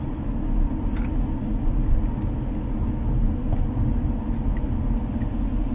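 Steady low rumble of a running car heard from inside the cabin, with a few faint, scattered ticks.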